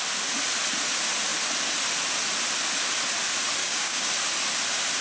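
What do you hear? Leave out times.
Small waterfalls and cascading water rushing steadily.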